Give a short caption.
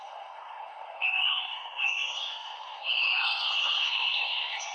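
Several songbirds singing and calling in overlapping chirps and trilled phrases, over a steady background hiss.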